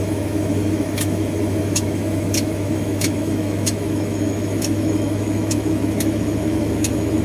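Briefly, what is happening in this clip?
Turboprop airliner's engine and propeller running steadily at low power, heard from inside the cabin as a steady drone with a deep hum.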